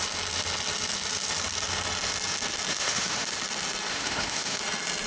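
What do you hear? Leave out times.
Electric arc welding on a steel frame.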